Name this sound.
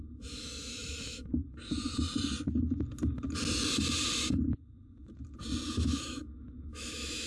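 barn owl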